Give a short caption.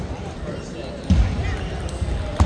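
Table tennis rally: sharp clicks of the plastic ball off paddles and table, with a few heavy thumps, over the chatter of a busy hall.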